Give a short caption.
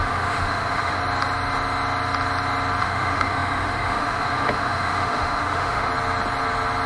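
Steady electrical mains hum in the recording's background, with a few faint mouse clicks.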